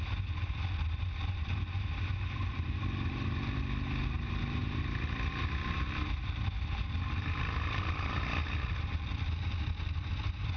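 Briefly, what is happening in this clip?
Cruiser motorcycle engine running at road speed, heard from the bike with wind rushing over the microphone.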